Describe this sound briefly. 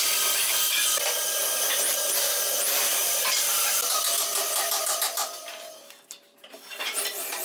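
Irregular taps, clicks and light knocks from hand work on a pine table frame.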